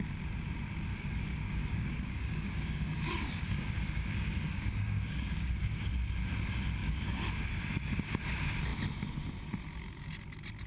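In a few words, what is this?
RC plane motor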